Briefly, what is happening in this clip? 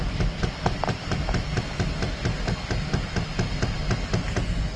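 3D printer running: a steady low hum of its motors and fans.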